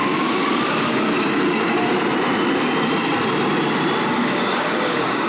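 R160 subway train pulling out of a station and running past: a steady, loud rumble of wheels on rail with a whine that rises in pitch as the train accelerates away.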